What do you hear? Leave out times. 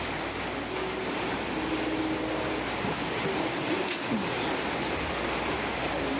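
Window-type air conditioner running, its fan giving a loud, steady rush of air, with faint voices underneath.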